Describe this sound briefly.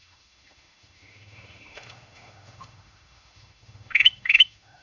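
Ruby-throated bulbul (kutilang emas) calling.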